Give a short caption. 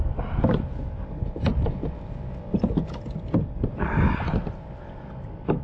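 Irregular knocks, clunks and rattles of gear and fittings on a plastic pedal-drive fishing kayak.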